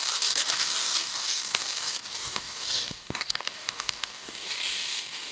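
Crunching and crackling of snow and ice close to the microphone, with a run of sharp clicks in the middle.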